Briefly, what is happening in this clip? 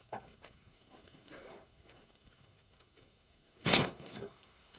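Scattered light rustles and clicks of handling noise.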